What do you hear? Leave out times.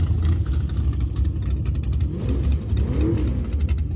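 Mud-race truck's engine revving hard while it churns through a mud pit, the note climbing and falling again and again with the throttle.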